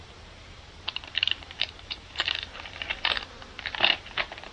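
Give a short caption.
Close rustling and crinkling of items being handled, a stream of short irregular crackles and clicks, over a steady low hum.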